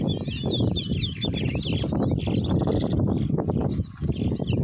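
Caged towa-towa seed finches singing in competition: quick, rapid chirping warbles in repeated phrases. Loud low wind rumble on the microphone runs underneath.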